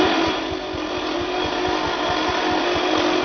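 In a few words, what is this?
engine mechanism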